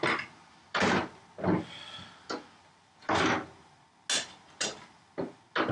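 Tools and the lid of a wooden tool chest being handled: about ten irregular hard wooden knocks and clunks, the loudest about three seconds in.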